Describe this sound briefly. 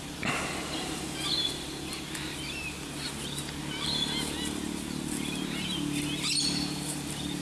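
Birds chirping and calling throughout, many short high calls scattered over a steady low hum.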